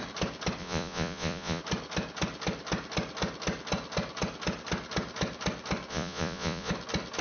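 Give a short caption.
1-1/2 HP Field & Brundage throttle-governed single-cylinder gas engine running on its magneto, with a rapid, even train of sharp exhaust beats. It is running faster than the owner wants, not yet slowed down or fine-tuned.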